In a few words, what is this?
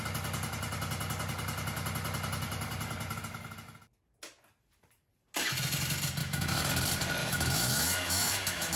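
scooter engine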